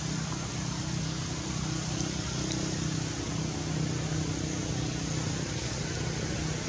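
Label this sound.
motor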